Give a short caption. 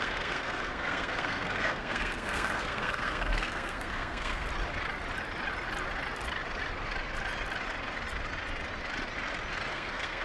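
Northern gannet colony calling: a steady din of many overlapping harsh calls.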